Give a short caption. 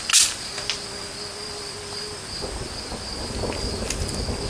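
Small hard clicks from handling the restored antique lighter on its crystal stand.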